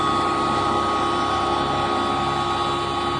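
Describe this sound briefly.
CNC wood lathe running: the spindle motor drives a square wooden blank while the cutters turn it to shape, a steady whir with several whining tones over a cutting hiss.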